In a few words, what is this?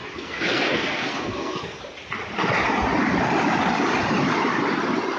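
ocean waves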